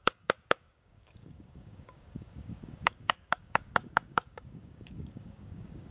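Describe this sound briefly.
Steel chisel driven by mallet blows into a log, cutting a hole in a carving bench.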